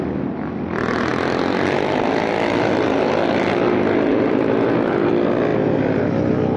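Racing motorcycle engine at high revs, growing sharply louder about a second in as the bike comes close and passes below, its pitch wavering as the rider works the throttle.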